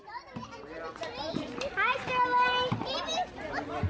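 Young children's voices at play outdoors: high-pitched calls and chatter, with one longer held call about two seconds in.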